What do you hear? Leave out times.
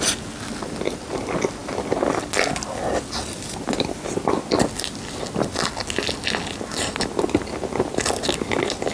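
Close-miked eating sounds: a person chewing and biting.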